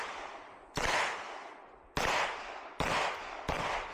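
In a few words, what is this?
pistol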